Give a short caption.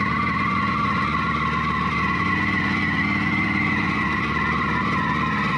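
A car doing a burnout: the engine is held at high revs while the spinning rear tyres squeal.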